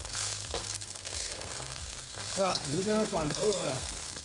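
Beaten eggs sizzling in a hot oiled steel wok, stirred gently with a metal ladle that scrapes and clicks against the pan. Over the last half a person's voice comes in above the frying.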